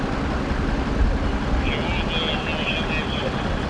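Outdoor street ambience: a steady low rumble of vehicle engines with distant voices, and a faint high warbling sound for about a second midway.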